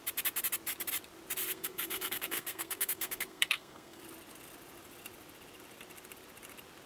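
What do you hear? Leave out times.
Toothbrush bristles scrubbing a dusty brake caliper clean, rapid back-and-forth strokes in several quick runs.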